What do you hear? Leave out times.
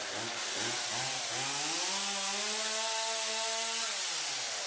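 Stihl MS170 two-stroke chainsaw running just after a pull start with the choke moved up one click.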